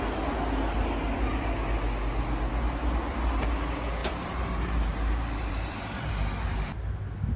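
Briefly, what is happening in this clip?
Road traffic.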